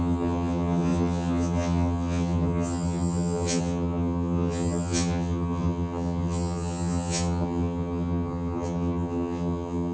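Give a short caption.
Passenger train heard from inside the carriage: a steady low rumble of the train rolling on the track.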